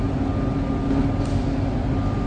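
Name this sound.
hum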